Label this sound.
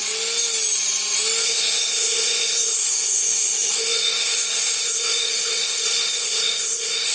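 rotary tool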